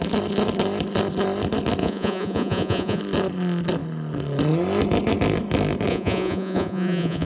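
Audi A4's engine being revved hard, held at high revs with a rapid crackle, dropping back about halfway, revving up again and then falling away near the end.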